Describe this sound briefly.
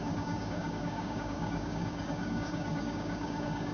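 Yanmar AW82V rice combine harvester running steadily with its unloading auger pouring threshed paddy grain from the spout.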